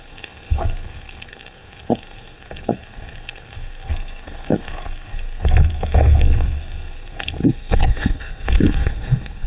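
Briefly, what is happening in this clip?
Underwater handling noise heard through a camera housing.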